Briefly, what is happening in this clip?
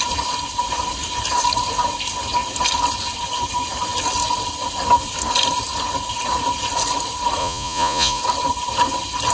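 Inside a Whirlpool dishwasher during the wash.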